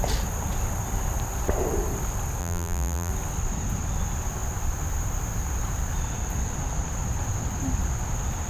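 Steady high-pitched insect chorus, a constant trill that does not change through the whole stretch, with a faint tick about a second in.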